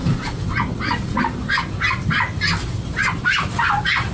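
Backyard poultry in a coop calling in a quick run of short, pitched calls, about three a second, growing louder near the end.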